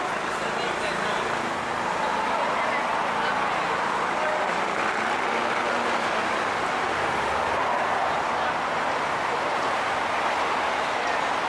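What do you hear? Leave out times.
Busy city street ambience.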